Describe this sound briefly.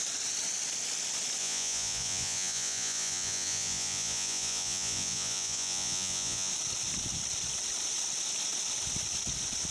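Small snowmelt brook running steadily through an ice-edged channel, a continuous babbling rush of water. Low rumbles come and go under it several times.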